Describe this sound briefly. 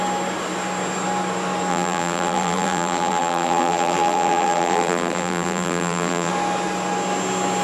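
Shark Stratos corded stick vacuum running on carpet while it is pushed back and forth, a steady motor whine over rushing air.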